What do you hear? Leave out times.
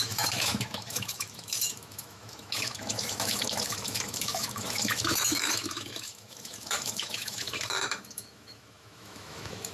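Tap water running and splashing into a stainless-steel kitchen sink as dishes are washed, in uneven bursts.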